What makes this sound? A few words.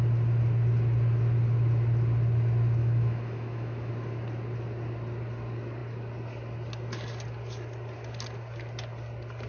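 hum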